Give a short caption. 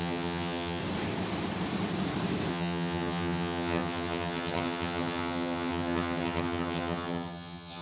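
Automatic rollover car wash running: spinning cloth brushes scrubbing a car under water spray, with drive motors, making a steady rushing noise.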